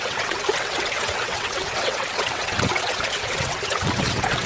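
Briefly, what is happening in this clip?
Steady rushing of flowing river water, a continuous even hiss with occasional low rumbles.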